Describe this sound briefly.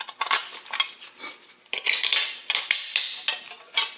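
Small steel toy-crane parts and tools clinking, tapping and clicking as they are handled and fastened together, with nuts and bolts being fitted to a powder-coated pressed-steel plate. The clicks come in irregular runs with short pauses.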